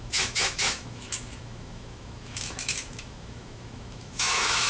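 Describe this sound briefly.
Aerosol can of temporary coloured hair spray sprayed onto hair. It starts as a quick run of about eight short puffs.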